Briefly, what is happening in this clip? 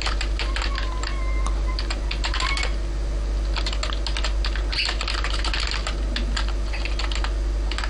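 Typing on a computer keyboard.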